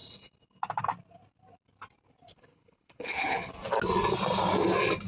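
Cooking noises at an aluminium pot of boiling khichuri. A brief clatter comes a little over half a second in. Then there is a rough scraping, rustling noise for about two seconds that cuts off suddenly.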